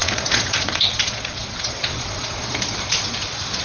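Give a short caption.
Minced garlic frying in hot oil in a steel wok: a faint steady sizzle with scattered sharp pops and crackles throughout.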